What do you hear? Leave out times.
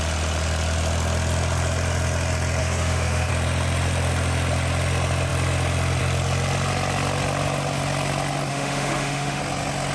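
Mahindra 265 DI tractor's three-cylinder diesel engine running steadily under load as it drives a six-foot rotavator tilling wet soil.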